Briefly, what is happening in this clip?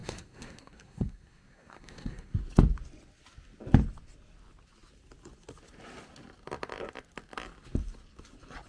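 Handling of new leather Dr Martens Eviee Mary Jane shoes: a strap worked through its metal buckle, with scattered clicks, knocks and paper rustles.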